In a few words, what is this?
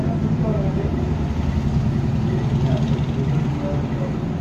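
vehicle engine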